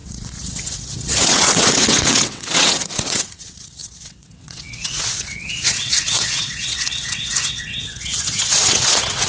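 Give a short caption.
Dry bamboo leaves rustling and crackling as a cat shifts and rolls on the leaf litter under a petting hand, in three louder bursts.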